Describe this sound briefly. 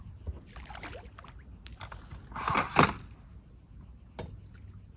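A hooked sturgeon being played and netted at the water's edge: scattered clicks and knocks of the fishing reel and tackle, with bursts of water splashing.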